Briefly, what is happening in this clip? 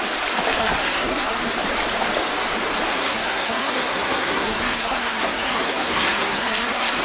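Small waterfall pouring into a shallow rock pool: a steady rush of splashing water.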